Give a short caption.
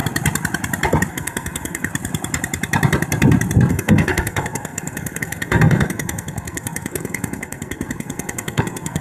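Two-wheel walk-behind tractor's single-cylinder diesel engine running under load as it plows through flooded paddy mud: a rapid, steady chugging that swells louder several times and eases back.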